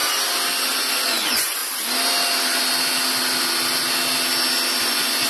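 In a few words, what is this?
pressure washer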